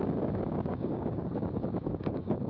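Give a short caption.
Heavy wind buffeting on a bumper-mounted camera at track speed.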